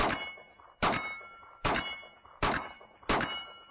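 Five rapid shots from an Emperor Dragon 12-gauge shotgun firing No. 4 buckshot, about 0.8 s apart, each followed by a metallic ringing tone that fades. The gun cycles the buckshot shot after shot.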